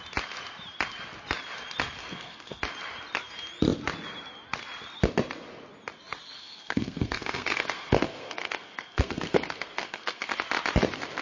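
Fireworks display: aerial shells launching and bursting in a string of sharp bangs and crackles. The bangs come much faster from about halfway through, running together into a nearly continuous barrage.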